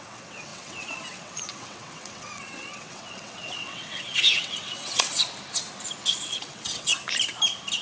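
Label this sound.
animal calls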